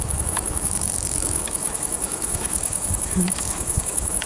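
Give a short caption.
Insects in a mountain meadow, crickets or grasshoppers, chirping.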